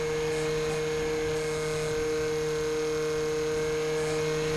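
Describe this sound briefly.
Electric motor and propeller of an FPV model plane running at steady throttle: a steady high whine that holds one pitch, over a lower hum and a hiss of air.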